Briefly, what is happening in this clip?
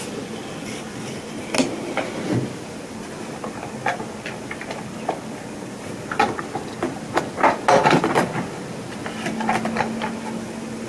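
Small clicks and knocks of model railway stock being handled on sectional track.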